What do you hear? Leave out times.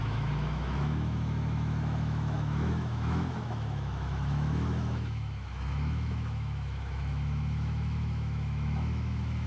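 Heavy diesel engine of a bulldozer or dump truck running steadily.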